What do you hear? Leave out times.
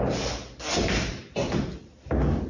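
Footsteps on a hardwood floor in an empty, unfurnished room.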